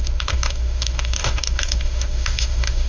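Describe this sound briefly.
Asus Zenbook 13 UX331 battery pack being slid into its slot in the laptop's chassis by hands in nitrile gloves: a scatter of small plastic clicks, taps and scrapes as it is worked into its latches, over a steady low hum.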